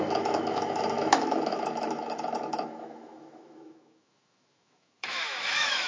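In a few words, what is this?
drill press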